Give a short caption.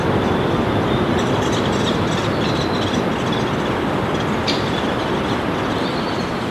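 Steady rushing outdoor background noise.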